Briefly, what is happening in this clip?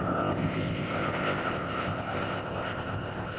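Motorcycle riding along at a steady road speed: a steady mix of engine, wind and road noise with no change in pace.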